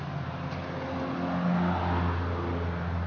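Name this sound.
vehicle engine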